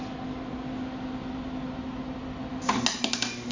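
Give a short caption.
A steady electrical hum.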